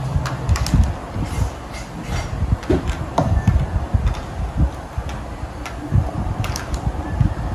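Toy tabletop pool table in play: small balls clicking against each other and the rails, with light taps of a thin stick cue. The clicks come irregularly, a few a second.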